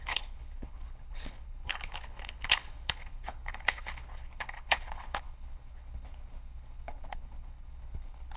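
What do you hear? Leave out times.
Irregular plastic clicks and knocks as a toy RC car's battery compartment is handled: AA batteries pressed into place, the plastic battery cover fitted, and a small screwdriver worked at its screw. A steady low hum runs underneath.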